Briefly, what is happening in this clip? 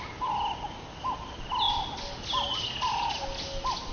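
Several birds calling together.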